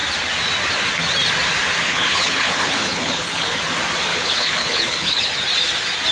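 Birds chirping in short, high calls over a steady background hiss of highway traffic.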